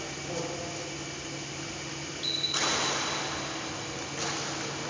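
Steady hum of an electric pedestal fan, with a rush of hissing noise lasting about a second and a half, starting about halfway through.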